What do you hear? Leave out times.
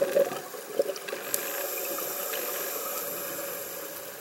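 A scuba diver breathing through a regulator underwater. Each inhalation is a thin high hiss, and each exhalation is a loud rush of bubbles.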